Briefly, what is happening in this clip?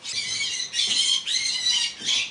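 Rabbit screaming in distress while a stoat attacks it.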